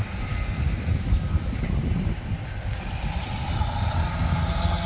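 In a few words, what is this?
reversing alarm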